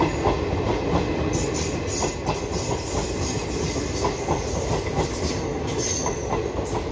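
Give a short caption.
Passenger coaches of an Indian Railways express passing at speed with a continuous rolling rumble.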